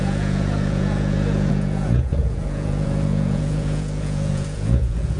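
Honda Civic Type R FL5's 2.0-litre turbocharged four-cylinder idling steadily through a Spoon exhaust with both resonators deleted, with two short throttle blips, about two seconds in and near the end.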